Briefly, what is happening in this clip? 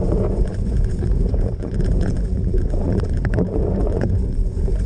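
Steady rumble of a cyclocross bike riding over rough off-road ground, with wind rushing over the microphone.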